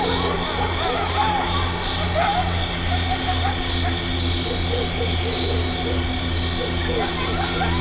Soundscapes > Nature
pack of coyotes freak out as a plane flies overhead
A pack of coyotes bark and howl as a low-flying plane cruises by overhead. Recorded with a Zoom H5, cleaned up a little in FL Studio.
coyotes, barking, howling, soundscape, drone, plane, pack, nature, field-recording